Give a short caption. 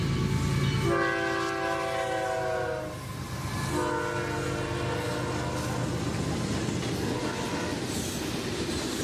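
Florida East Coast Railway diesel freight train passing, its multi-chime horn sounding a series of blasts in the long, long, short, long grade-crossing pattern, the pitch dropping as the locomotive goes by. Under it the locomotive engine rumbles steadily and the wheels clack over the rail joints.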